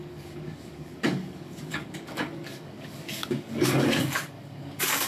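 Kitchen handling noises: a few light knocks and clicks of containers and utensils being moved about, over a faint steady hum, then a short rustle near the end.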